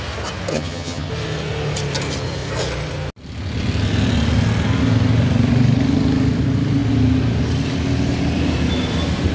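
Metal spatula scraping and clinking against a steel wok in scattered clicks over a low engine hum. About three seconds in the sound cuts off abruptly, then a vehicle engine runs steadily and louder amid street noise.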